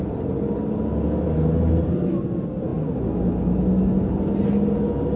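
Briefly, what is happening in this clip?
Irisbus Crossway coach's engine idling steadily while the bus stands still, with a thin steady whine above the engine note.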